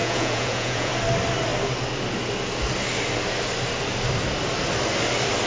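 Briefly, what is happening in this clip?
Rear-wheel-drive RC drift cars running on an indoor track, a steady whirring, hissing din.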